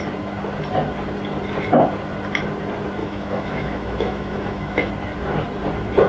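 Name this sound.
plastic bottle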